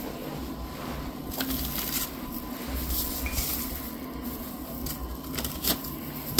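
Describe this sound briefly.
Handling noise as plush Halloween decorations are picked up off a table.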